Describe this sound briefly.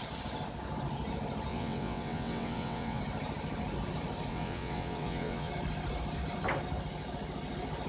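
Kohler Pro-15 petrol engine of a Wood-Mizer LT-15 band sawmill running steadily at idle under a constant high hiss.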